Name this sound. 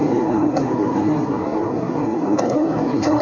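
machine hum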